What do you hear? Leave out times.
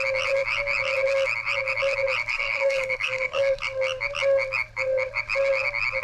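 A chorus of frogs croaking, many short calls repeating in quick succession, played back from a flexi-disc record over a steady low hum.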